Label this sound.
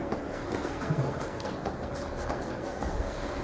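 clicks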